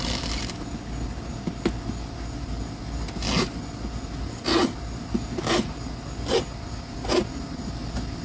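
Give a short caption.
Demko Freereign fixed-blade knife slicing through the rubber sidewall of a car tyre in separate short strokes, each a brief rasping scrape.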